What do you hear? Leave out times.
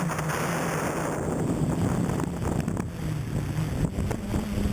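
Scratch-built tricopter's three electric motors and propellers whining steadily in flight, the pitch sagging and rising a few times as the throttle changes.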